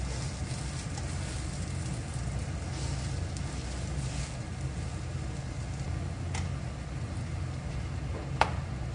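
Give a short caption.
Oat pancakes sizzling in a nonstick frying pan, with scattered crackles over a steady low hum and a slotted spatula working in the pan.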